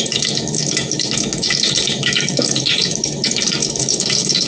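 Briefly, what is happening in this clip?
Cooking oil heating in a steel pot, sizzling with a dense, steady run of small crackles and pops.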